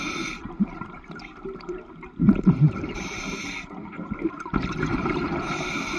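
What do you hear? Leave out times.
Scuba diver breathing through a regulator underwater.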